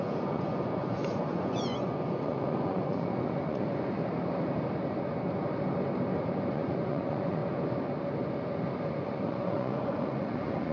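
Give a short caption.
Steady road and engine noise inside a moving car's cabin.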